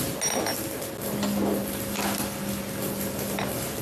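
Metal clinks and knocks as a steel ring is handled at a lathe's three-jaw chuck and the chuck key is fitted and turned, with the sharpest clink about half a second in. A low steady hum comes in about a second in.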